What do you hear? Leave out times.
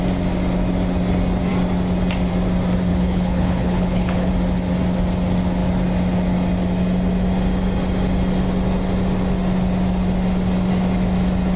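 Kawasaki C151 metro train standing with its doors open, its onboard equipment giving a loud, steady hum on one low tone, with a few sharp clicks along the way.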